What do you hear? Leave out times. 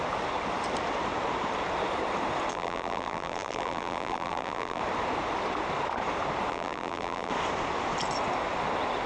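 Steady rushing of a shallow, stony river current flowing over rocks.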